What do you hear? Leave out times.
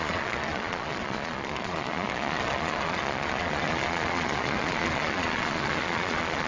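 Lionel New Haven electric toy locomotive, single motor, running on three-rail O-gauge track.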